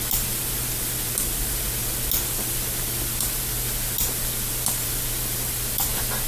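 Computer mouse clicking: about seven single clicks roughly a second apart, over a faint low steady hum.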